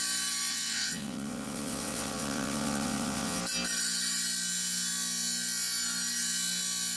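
Wet tile saw's electric motor and blade running with a steady hum. From about a second in, a rougher, slightly louder grinding noise lasts for about two and a half seconds before it settles back to the plain hum.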